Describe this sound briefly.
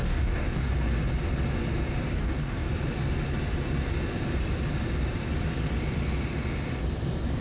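Car cabin noise while driving slowly on snow: a steady low engine and road rumble with a high hiss over it that drops out briefly a few times, and a few light clicks.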